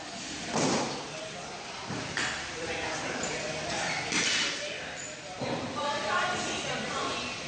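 Two loud, sharp thuds about three and a half seconds apart, with a softer knock between them, echoing in a large gym hall over background chatter.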